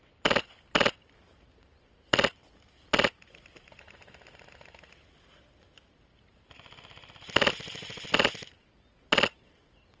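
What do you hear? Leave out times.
Airsoft guns firing: sharp single shots at irregular intervals.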